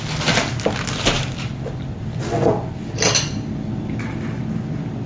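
Plastic bread bag crinkling as a slice of white bread is pulled out, then two sharp clinks of cutlery against a plate about two and three seconds in, the first with a short ring.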